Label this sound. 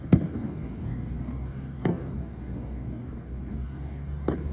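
fireworks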